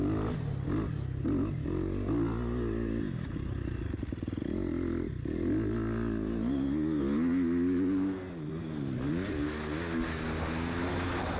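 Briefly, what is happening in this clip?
Motocross bike engine being ridden hard.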